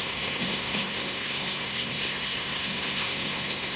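Water running steadily from a newly installed Moen kitchen faucet into the sink, an even rush with no changes, left on to test the new faucet for leaks.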